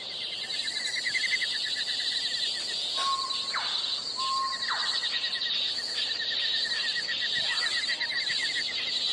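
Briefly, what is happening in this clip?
Insects trilling steadily in fast, high-pitched pulses, with short bird chirps now and then.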